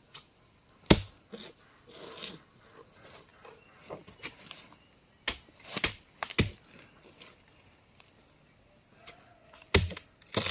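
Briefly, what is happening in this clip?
Dry vegetation snapping and rustling: about ten sharp cracks at uneven intervals, with faint rustles between them.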